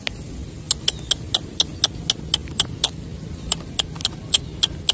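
A run of short, sharp, high-pitched clicks, about four a second, with a brief pause midway, over a low steady background.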